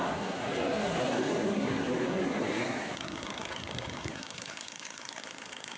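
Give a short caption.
A vehicle passes close on a snow-covered street.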